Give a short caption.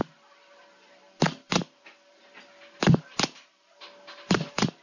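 Pneumatic brad nailer firing brads through thin wooden slats into a crosspiece.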